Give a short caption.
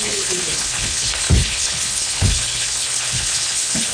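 Shrimp, onions and green chilies sizzling steadily in hot oil in a frying pan. A few short, sharp taps come through now and then.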